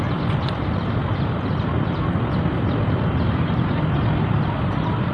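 Steady outdoor background noise: a low hum, with faint, short, high chirps of birds repeating throughout.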